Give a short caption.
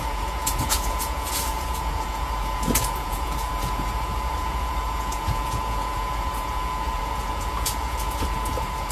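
A bubble machine's small fan motor running steadily, a constant whirr with a thin high whine. A few short, sharp clicks sound over it.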